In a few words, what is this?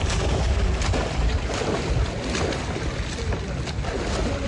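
wind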